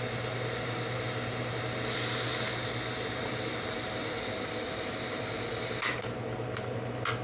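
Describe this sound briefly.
A Sony handheld recorder plays back a recording of phone calls through its small speaker. It is heard faintly as a steady hum and hiss with no words to make out, hard to understand.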